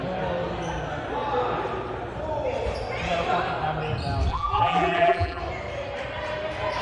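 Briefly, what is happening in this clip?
Dodgeballs thudding and bouncing on a gymnasium floor amid players' shouts and calls, all echoing in the hall.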